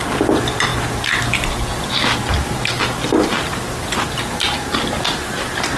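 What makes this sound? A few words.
eating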